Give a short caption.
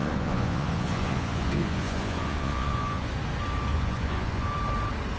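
Truck-yard background noise.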